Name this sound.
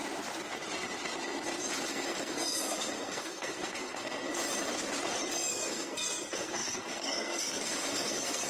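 train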